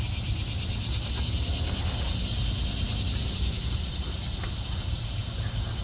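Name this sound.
insects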